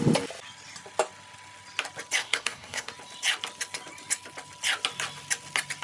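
Steel spoon scraping and tapping against a metal pan as a thick paste of thuthuvalai leaves and tomato is stirred and sautéed in oil: a run of short, irregular scrapes and clicks, several a second. A faint steady tone runs underneath until near the end.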